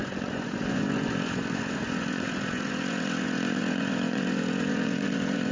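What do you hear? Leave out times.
Small petrol engine of a wooden longtail boat running under way.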